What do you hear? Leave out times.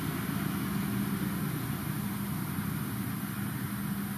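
Steady low drone of an engine running, with faint slowly wavering low tones under a constant high hiss.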